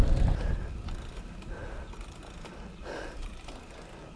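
Bicycle drivetrain with faint ratchet-like clicking, over wind rumble on the microphone that fades about a second in.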